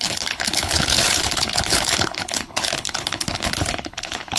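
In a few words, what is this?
plastic bag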